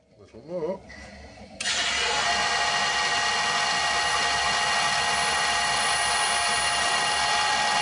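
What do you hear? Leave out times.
Metal lathe running under power while cutting an M40x1.5 thread, with a steady whine from its gearing.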